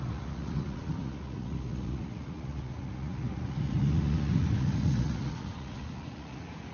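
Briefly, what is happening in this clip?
Thunder rumbling in a rainstorm.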